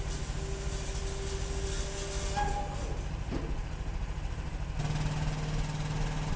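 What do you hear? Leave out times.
Mini skid steer engine running at high throttle with a loud, noisy rattle over it as the tracked machine drives up steel ramps onto a trailer.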